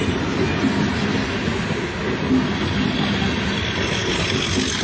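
Tractor-trailer trucks driving past on a highway: a steady rush of engine and tyre noise.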